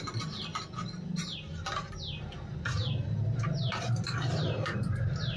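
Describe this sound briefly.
Fingers mashing biscuits into milk in a small steel bowl, with light clicks and scrapes.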